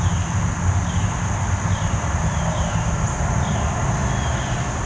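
Steady high-pitched drone of a late-summer insect chorus, with a short falling chirp repeated about once a second, over a low rumble.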